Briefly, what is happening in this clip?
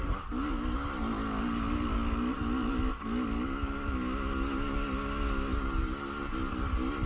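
Enduro dirt bike engine on the trail, its revs rising and falling continually as the throttle is worked, over a heavy low rumble.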